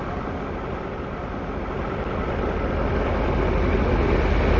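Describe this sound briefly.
Diesel locomotive hauling passenger coaches passing close by.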